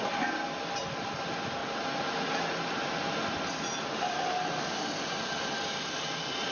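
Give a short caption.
Belt-driven lathe spinning a metal pressure cooker body while a hand-held cutting tool scrapes against the rim, trimming it: a steady mechanical grinding noise with a thin whine running through it.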